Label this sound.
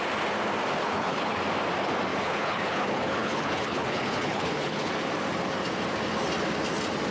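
freight train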